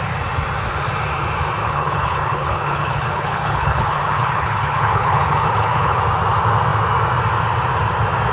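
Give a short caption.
Boeing 737-800's twin CFM56-7B turbofan engines running as the airliner rolls slowly along the runway: a steady jet rumble and hiss that slowly grows louder.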